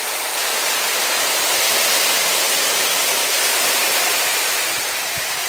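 Small waves washing on the shore: a steady hiss of surf that swells for a few seconds, then eases off.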